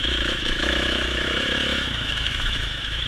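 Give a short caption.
Dirt bike engine running under varying throttle as it is ridden along a bumpy dirt trail, with clattering from the bike over the ground.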